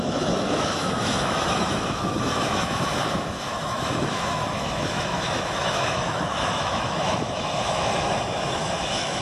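Airbus A320-family airliner's jet engines in reverse thrust on the landing rollout, winding down toward idle as the reversers stow. A falling whine runs under the engine noise, with wind on the microphone, and it all gets quieter near the end.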